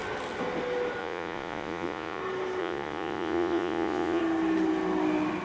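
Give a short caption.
Running sound aboard a 209 series 500 subseries electric train with a Mitsubishi GTO VVVF inverter: the inverter and traction motors whine over wheel and rail noise.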